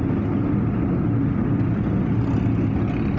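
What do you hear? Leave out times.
Engine and road noise heard from inside a car in city traffic.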